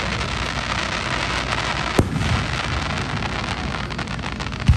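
Aerial fireworks: a dense, steady crackle with two sharp bangs, about two seconds in and again near the end.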